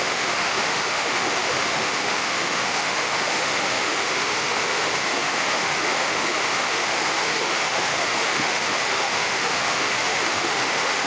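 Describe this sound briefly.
Small waterfall pouring over stepped rock and splashing into a pool: a steady rush of falling water.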